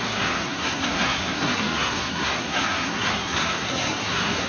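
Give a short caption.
Freight train's open hopper cars rolling past: a steady loud rumble of steel wheels on rail, with clickety-clack over the joints and short high wheel squeals now and then.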